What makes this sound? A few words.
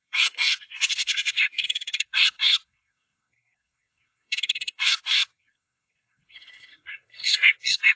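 leafbird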